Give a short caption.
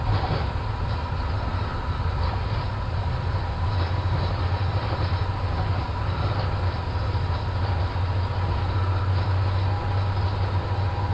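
Airbus A350 XWB on its takeoff roll at takeoff thrust, heard from the cockpit: a steady low rumble of the Rolls-Royce Trent XWB engines and the wheels running on the runway, with faint knocks and rattles as speed builds.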